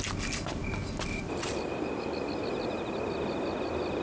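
A cleaver chopping raw meat on a wooden board: several faint, sharp knocks at uneven intervals in the first half. From about halfway, crickets chirping in a rapid, even rhythm take over.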